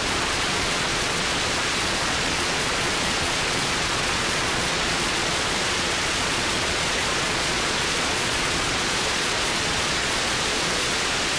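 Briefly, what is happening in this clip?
Loud, steady hiss like radio static, unchanging and with no motor tone or other distinct sound in it.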